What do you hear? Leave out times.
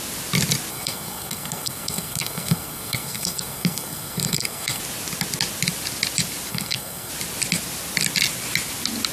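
Irregular small clicks and snaps of a plastic loom hook against the pins of a rubber-band loom as rubber bands are grabbed and pulled forward, link by link, in a single chain.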